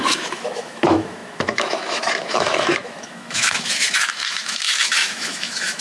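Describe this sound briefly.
Cardboard packaging handled by hand: a box lid slid off and the inner cardboard tray scraped and rustled in short irregular bursts.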